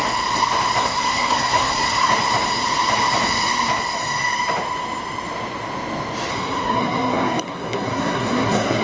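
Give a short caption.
E231 series electric train accelerating away from a platform.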